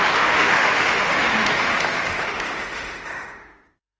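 Audience applauding, a dense patter of many hands clapping that fades away and is gone just before the end.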